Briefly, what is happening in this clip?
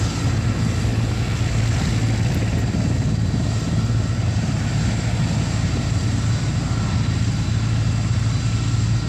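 Erickson S-64 Air-Crane heavy-lift helicopter running: its twin turbines and rotor make a loud, steady noise.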